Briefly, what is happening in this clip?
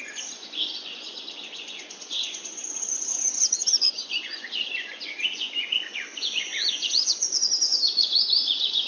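Birds chirping and singing.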